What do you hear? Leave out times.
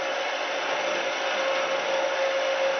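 CNC mill's indexable end mill with APMT 1003 carbide inserts cutting steel: a steady milling noise as the cutter feeds along the block on a light finishing pass at slowed feed.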